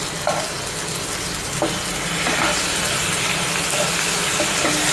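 Wet spice masala sizzling in a stainless steel pan as it is stirred with a wooden spatula, with a few sharp knocks of the spatula against the pan, the loudest about half a second in.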